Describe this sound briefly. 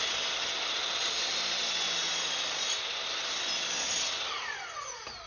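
Electric power saw running as it cuts through wood, a steady high whine over the cutting noise.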